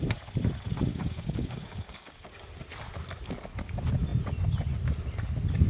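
Hoofbeats of a Tennessee Walking Horse gaiting on packed dirt: a quick, uneven patter of hoof strikes that softens a couple of seconds in, with a low rumble building toward the end.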